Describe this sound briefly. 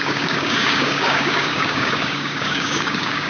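Small waves lapping and splashing against a rocky shoreline.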